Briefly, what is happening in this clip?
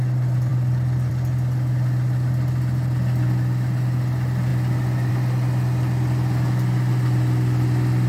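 Clayson combine harvester running steadily while cutting and threshing rice.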